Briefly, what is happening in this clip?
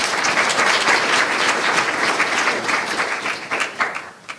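Audience applauding.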